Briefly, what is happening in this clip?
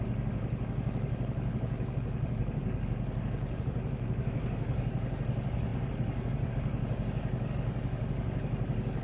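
Small tour boat's engine running steadily at an even speed, a constant low drone with no change throughout.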